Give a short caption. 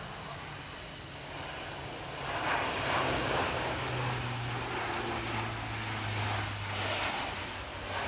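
Four-engined Lockheed Martin C-130J Hercules turboprop flying past low overhead, its Rolls-Royce AE 2100 engines and six-bladed propellers giving a low drone.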